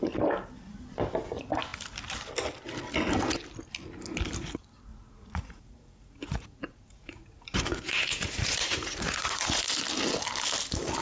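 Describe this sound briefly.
Close-up chewing of raw gizzard shad, its small bones crunching between the teeth in dense, rapid crunches.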